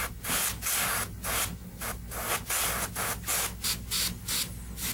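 Airbrush spraying paint in short, repeated bursts of hiss, about two or three a second, as the trigger is pulsed on and off to shade feathers along a template.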